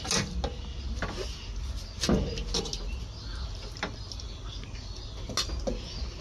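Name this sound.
cutlery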